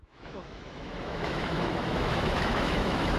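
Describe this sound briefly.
Rushing water of a fast, rocky stream, a loud steady roar.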